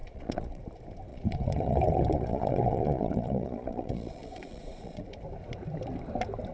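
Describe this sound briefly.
Scuba diver breathing through a regulator, heard muffled from inside an underwater camera housing.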